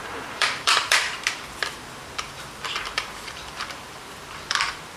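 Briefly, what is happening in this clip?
Scattered sharp clicks and taps of a BMW E90 door lock actuator's plastic housing being handled and worked apart with a screwdriver, with a few louder clicks among many small ticks.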